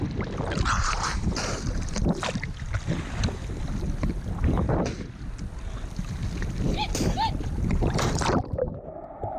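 Sea water slapping and splashing against a floating action camera, with wind on its microphone and laughter at the start. About eight seconds in, the sound turns suddenly muffled as the camera goes under the surface, and a jumper's plunge is heard as rushing bubbles underwater.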